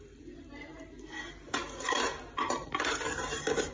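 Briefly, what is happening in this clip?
Steel spoon scraping and knocking inside a pressure cooker as cooked masala is scooped out.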